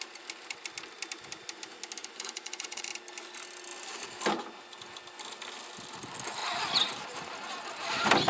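Axial SCX6 RC rock crawler's electric motor and gear drivetrain whining steadily with rapid fine clicks as it crawls over rock. The whine stops about four seconds in, with a sharp knock shortly after and louder rough noise toward the end.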